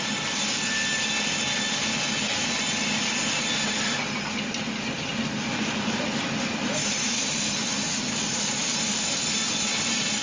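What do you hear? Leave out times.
Horizontal bandsaw mill running and sawing through a log.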